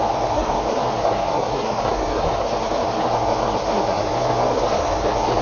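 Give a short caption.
Steady outdoor background hiss, with a few faint, short high chirps scattered through it.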